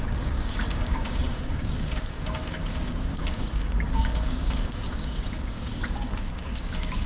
Maribor, Nova vas, car park - dripping water
car park in a bad shape, water seeps through the ceiling
(SD702 DPA4060)
Maribor, Slovenia